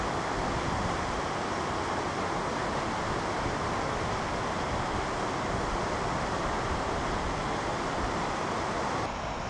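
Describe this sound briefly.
A waterfall on a mountain river gives a loud, steady rush of water.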